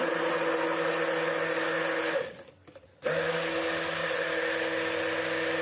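Handheld stick blender running steadily in a jug of cold-process soap batter, emulsifying oils and caustic soda solution toward trace. It stops about two and a half seconds in and starts again under a second later.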